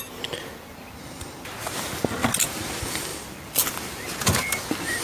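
Handling noises at a beehive: a few sharp knocks and clicks, spaced about a second apart in the second half, over faint bee buzzing.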